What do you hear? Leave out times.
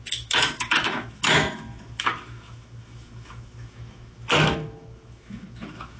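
Hand tools clinking on the rocker arm of a Briggs & Stratton Intek OHV engine while its valve lash is set: a wrench and feeler gauge make a handful of scattered metal clicks and clanks, some with a short ring.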